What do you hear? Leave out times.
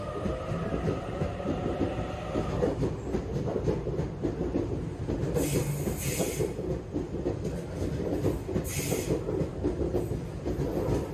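Sydney electric suburban train running along the platform: a steady rumble of wheels on rail.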